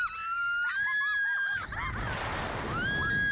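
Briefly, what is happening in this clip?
Two young women screaming on a SlingShot reverse-bungee ride, a string of long, high-pitched screams one after another.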